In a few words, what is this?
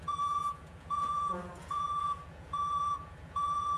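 reversing alarm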